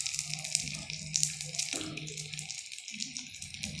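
Anarse, poppy-seed-coated rice-flour sweets, deep-frying in a kadhai of hot oil: a dense, continuous sizzling crackle.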